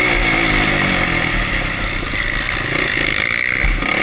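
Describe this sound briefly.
Motocross bike engine heard on board while racing, revving hard up and down as it accelerates, shifts gear and rolls off the throttle.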